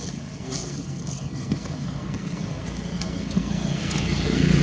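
A motor vehicle's engine running as it passes, a low hum that swells to its loudest near the end.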